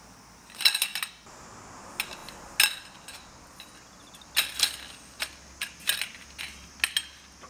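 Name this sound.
tent poles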